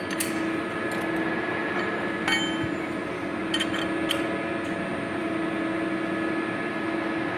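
Short metallic clicks and clinks of a ratcheting box-end wrench turning a hex bolt and washer tight: a few together near the start, then single ones around two and a half and three and a half seconds in, over a steady background hum.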